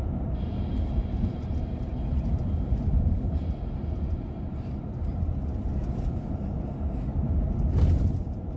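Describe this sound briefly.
Car interior noise while driving.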